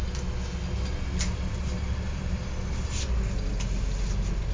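Inside a moving MAZ-105 bus: a steady low rumble of engine and road with a couple of light rattles. About three seconds in, the rumble drops to a deeper note.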